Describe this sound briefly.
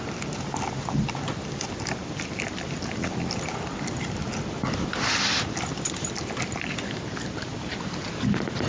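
A dog chewing and nibbling a pumpkin muffin in a metal bowl: faint, irregular clicks and smacks of eating.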